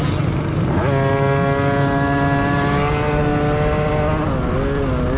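Dirt bike engine revving up sharply about a second in and held at high revs, then easing off and picking up again near the end.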